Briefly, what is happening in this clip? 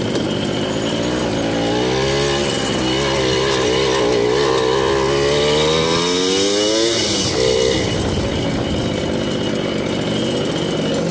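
Small two-stroke Jawa moped engine running through its dented original exhaust.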